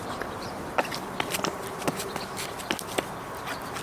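A few light clicks and taps as sneakers step onto a small bamboo penny board, over a faint steady outdoor hum.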